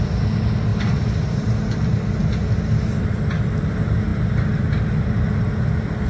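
Steady low mechanical rumble with a few faint clicks.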